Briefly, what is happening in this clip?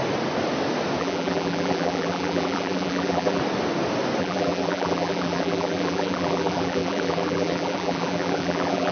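Stream water rushing, a steady, even hiss with no break or change.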